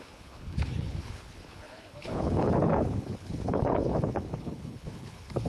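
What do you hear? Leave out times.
Cross-country skis hissing over snow, with wind buffeting the microphone as the skier glides downhill.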